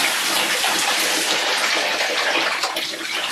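Shower water running over a person's head and shoulders, a steady hiss of spray that thins out in the second half into more separate splashes.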